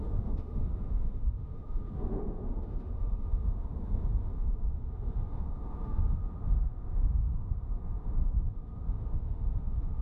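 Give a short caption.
Twin-engine jet airliner's engines running as it rolls along the runway: a deep, steady rumble with a thin, steady whine over it.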